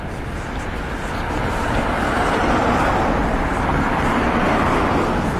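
Road traffic passing on the street alongside: tyre and road noise swelling over a couple of seconds, loudest around the middle, then easing off.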